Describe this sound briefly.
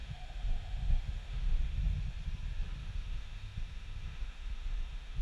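Wind buffeting on a body-worn action camera's microphone, a low uneven rumble that comes and goes, over a steady outdoor hiss.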